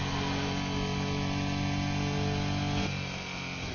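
Steady electrical hum and buzz on the team-radio audio between messages; its lowest tones drop out about three seconds in.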